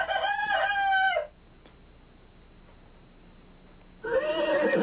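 Two rooster crows: a loud call of about a second and a half just after the start, and a second, shorter call near the end.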